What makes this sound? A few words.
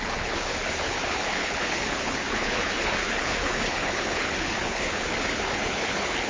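rain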